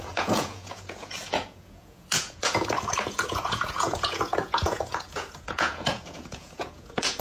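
Water poured from a plastic bottle into a drinking glass for about two seconds. A few clicks and knocks of the bottle and glass being handled come before and after the pour.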